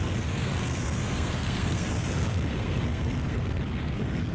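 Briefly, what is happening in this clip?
Harsh noise wall: a dense, unchanging wall of distorted static filling the whole range from deep rumble to hiss, with a slow wavering sweep in the upper part.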